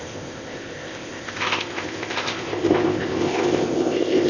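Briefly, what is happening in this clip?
A motor vehicle driving past.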